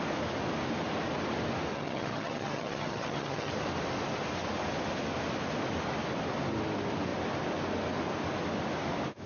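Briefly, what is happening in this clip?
Steady, loud rushing of water, an even hiss with no rhythm or pitch.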